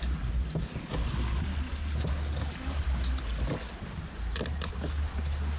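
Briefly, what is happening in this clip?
Scattered taps of a knife and hands on a wooden cutting board while fish is prepared.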